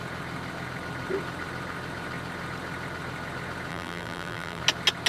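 A steady low hum like an idling engine, with four sharp clicks in quick succession near the end.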